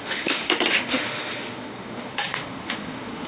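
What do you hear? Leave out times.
Light, sharp ticks of a ping-pong ball striking the table, paddle and concrete, about a dozen scattered irregularly.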